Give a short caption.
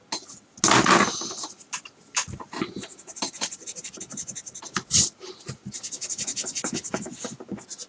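Drawing on paper.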